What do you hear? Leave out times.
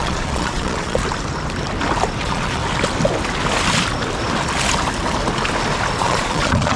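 Shallow stream water rushing over rocks, a steady watery rush, with a few louder splashes from wading through it.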